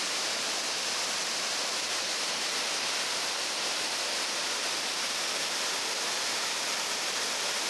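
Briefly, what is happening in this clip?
Waterfall pouring down a rock face onto rocks: a loud, steady rush of falling water that does not change.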